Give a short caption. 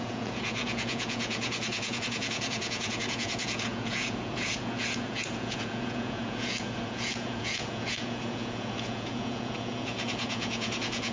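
Nail file rubbing across gel-polished nails in quick back-and-forth strokes, filing the gel down, over a steady low hum.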